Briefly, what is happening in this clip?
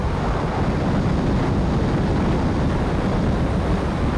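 Honda CBR600 F3 sportbike's inline-four engine running at riding speed under a dense rush of wind noise on the microphone.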